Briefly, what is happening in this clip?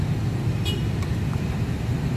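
Steady low rumble of street traffic around a martabak manis stall, with a few short ringing clinks of cooking utensils as batter is scooped from the bucket and poured into the pan.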